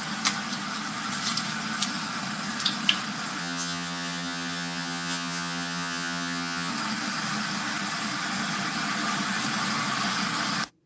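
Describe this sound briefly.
Hot oil sizzling and crackling around whole dorado fish deep-frying in a pan: a steady hiss full of fine pops.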